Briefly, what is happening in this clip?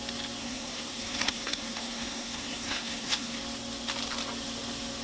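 Ultrasonic cleaner running its cleaning cycle: a steady hum with a hiss over it. Scattered light clicks and rustles come from instruments and a pouch being handled in rubber gloves.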